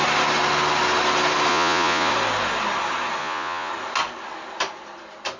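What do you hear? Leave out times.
Hoover Legacy Supreme upright vacuum cleaner running steadily.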